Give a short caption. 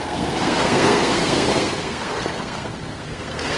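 Small sea waves breaking and washing up a sandy beach.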